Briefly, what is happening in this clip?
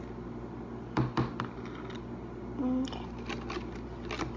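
Large plastic spoon knocking and scraping against a plastic tub while stirring and scooping glue slime.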